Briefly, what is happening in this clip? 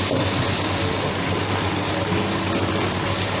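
Marinated chicken sizzling in onion-tomato masala in a metal pan.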